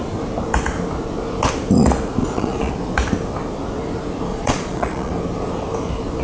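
A few separate, sharp keystroke clicks on a laptop keyboard, spaced about a second or more apart, with a short muffled sound just after the second one. A faint steady hum runs underneath.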